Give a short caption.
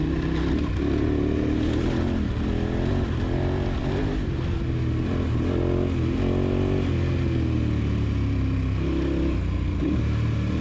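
Large adventure motorcycle engine running continuously, its revs rising and falling repeatedly as the throttle is worked.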